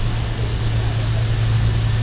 In the square, traffic sound, Far from the woodworking sound